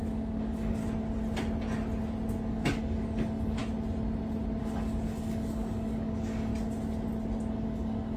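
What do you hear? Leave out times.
A steady low hum from a running kitchen appliance, with faint scattered clicks and taps from hands pulling cooked chicken meat off the bone over a pot.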